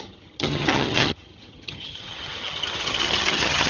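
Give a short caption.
Hail falling hard onto a wooden deck and patio furniture.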